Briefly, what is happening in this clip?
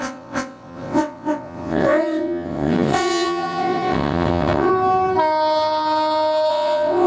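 Two-tone train air horns: a quick run of short toots.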